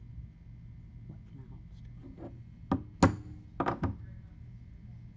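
Claw hammer tapping a 1/16-inch pin punch to drive the pin out of a worm gear: a few faint taps, then about five sharp strikes in quick succession a little past the middle, the second the loudest.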